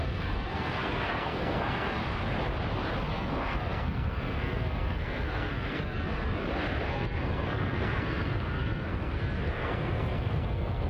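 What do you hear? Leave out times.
Four Pratt & Whitney R-4360 Wasp Major radial engines of a Boeing C-97G Stratocruiser running steadily as the four-engine piston airliner rolls out along the runway after landing.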